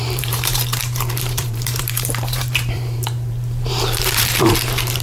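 Aluminium foil around a wrap crinkling and crackling as it is handled, busier about four seconds in, over a steady low hum.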